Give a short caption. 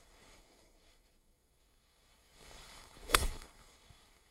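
Golf seven-iron swing.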